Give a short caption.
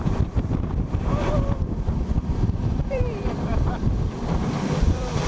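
Wind roaring over the camera microphone as riders go through the hills of a B&M hyper roller coaster.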